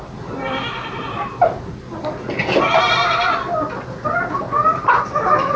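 Hens clucking as they feed, with two longer drawn-out animal calls about a half and two and a half seconds in. A single sharp knock about four and a half seconds in is the loudest sound.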